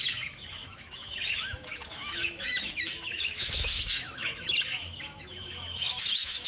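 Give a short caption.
Budgerigars chattering.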